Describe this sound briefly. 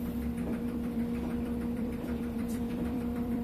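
Ferry's engines running with a steady drone: a low hum with a couple of higher overtones over a rumble. Three sharp knocks cut through it.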